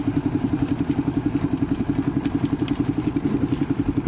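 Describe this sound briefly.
Portable concrete mixer's engine running steadily with a rapid even pulse, its drum tipped to discharge. Wet concrete slides and clatters out of the turning drum into a steel wheelbarrow.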